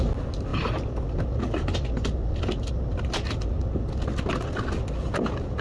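A cardboard laptop box being handled and its tape seal pulled off: a scatter of small clicks, scrapes and rustles, with two sharper clicks about three and five seconds in.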